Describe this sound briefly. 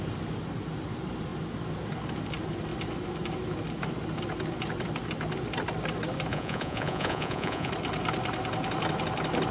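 Domestic electric sewing machine stitching a quarter-inch seam around a small fabric patch pocket, running in long stretches with short pauses.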